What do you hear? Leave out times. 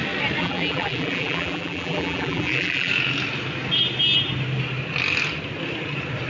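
Busy street ambience.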